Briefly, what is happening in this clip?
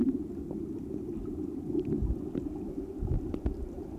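Sound through a submerged camera: a steady muffled underwater rumble of moving water and air bubbles.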